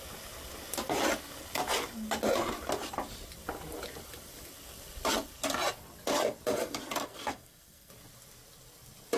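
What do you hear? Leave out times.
A metal ladle scraping and clinking against a metal pot as diced pumpkin is stirred over a wood fire, in three bouts of stirring, with a faint sizzle underneath.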